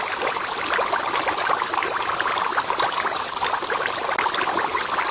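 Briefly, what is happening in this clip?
Aquarium external filter's return water splashing and trickling into the tank: a steady running-water sound with a fine crackle.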